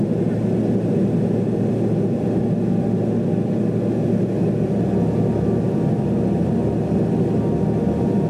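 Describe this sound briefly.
Aircraft cabin noise in flight: a steady low rumble from the engines and airflow.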